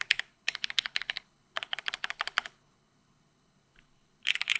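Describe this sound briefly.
Mechanical keyboard being typed on in nine quick bursts of clacking keystrokes.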